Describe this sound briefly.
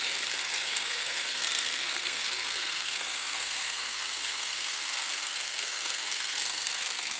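Homemade twin-cylinder engine and motor rig running, a steady high whir with a light rattle.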